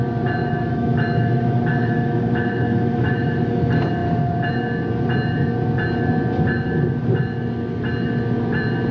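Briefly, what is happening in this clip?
Electric South Shore Line commuter train running down street trackage.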